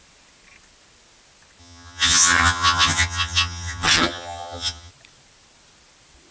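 Water splashing and rushing over a small action camera's housing as it breaks through the surface about two seconds in, with a clatter of sharp clicks for about a second and a half. A single loud slap follows a little later as the camera hits the water again, then a few faint clicks.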